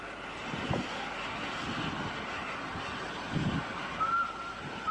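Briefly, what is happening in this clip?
Steam locomotive and goods train rumbling along a station track.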